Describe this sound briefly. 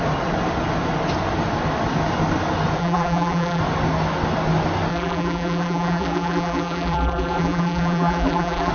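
The diesel engine of a Grove TM1500 hydraulic truck crane runs steadily.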